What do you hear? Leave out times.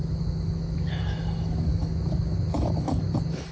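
Insects trilling steadily in a continuous high-pitched chorus over a low steady hum.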